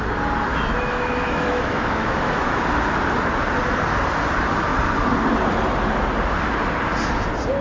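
Steady city road traffic: cars and buses running past on a busy multi-lane street, a dense rushing noise that swells a little through the middle as vehicles pass close by.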